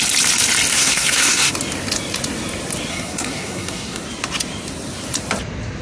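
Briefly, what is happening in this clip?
Slices of beef loaf frying in hot oil in a non-stick pan.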